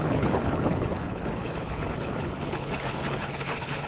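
Engine and pusher propeller of a weight-shift microlight trike running steadily at taxi power, with a steady low drone under a dense noisy rush.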